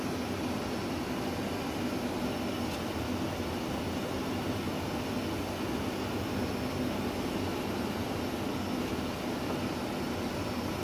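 Steady cockpit noise of a Boeing 737 on short final approach: an even rushing of airflow and engine hum, with no distinct events.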